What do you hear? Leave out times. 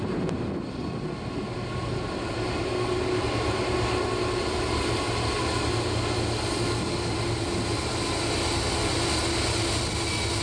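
Two GE Dash 9-40C diesel-electric locomotives, each with a 16-cylinder GE FDL engine, run steadily as they approach and pass close by at the head of a freight train.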